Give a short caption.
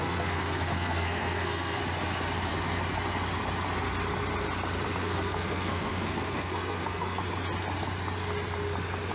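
Diesel engine of a small earthmoving machine running steadily, with a strong low hum.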